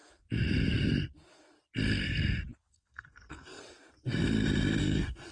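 A man's rough, breathy voice in four short bursts about a second apart, like heavy grunting exhalations with no clear words.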